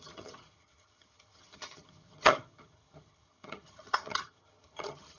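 Scattered clicks and handling noise from needle-nose pliers squeezing hose clamp rings and tubes being pulled off a furnace condensate trap. The sharpest click comes a little under two and a half seconds in, with a few smaller ones later.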